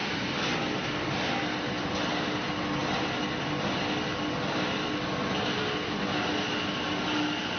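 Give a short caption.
Small copper wire granulator running steadily while processing scrap cable: a constant mechanical drone with a steady hum, as the granules pass over the separator table.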